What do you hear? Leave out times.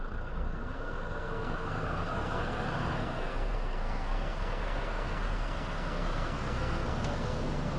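Steady road noise of a vehicle on the move.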